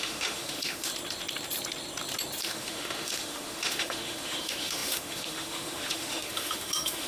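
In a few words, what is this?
chopsticks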